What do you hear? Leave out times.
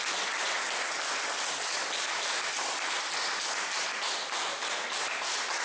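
Audience applauding.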